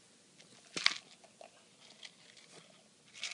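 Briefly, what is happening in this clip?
Close handling noise: crinkling, crunching clicks in four short bursts.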